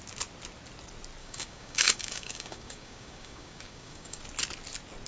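A deck of board-game cards being handled and leafed through: scattered light flicks and scrapes of card on card, with one louder scrape about one and a half seconds in.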